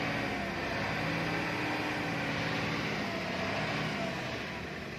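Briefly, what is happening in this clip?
Heavy diesel engines of a bulldozer and dump trucks working, their pitch rising and falling as they rev.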